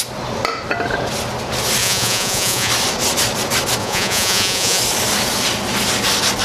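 A short hiss of aerosol brake cleaner that stops just after the start, then a shop towel rubbed back and forth over the face of a new brake rotor, wiping it free of oil before it is fitted.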